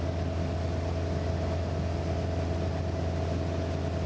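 Motorboat engine running steadily, a low even drone with a constant higher tone over it, heard from on board.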